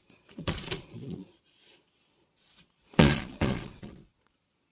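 Lightweight washroom door of a motorhome being opened, with a knock and rattle about half a second in and a louder knock and rattle, with a short squeak, about three seconds in.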